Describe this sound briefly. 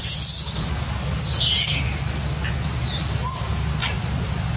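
Outdoor woodland ambience.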